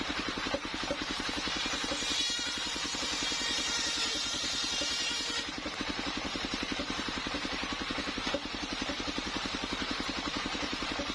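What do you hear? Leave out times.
Engine driving a portable circular sawmill runs steadily with an even pulsing beat.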